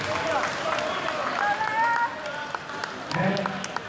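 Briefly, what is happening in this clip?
Scattered hand-clapping from spectators amid background voices.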